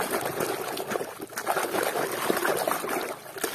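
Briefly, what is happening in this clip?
Muddy water sloshing and splashing in a plastic tub as a hand scrubs a plastic toy car under the surface, churning the water without a break.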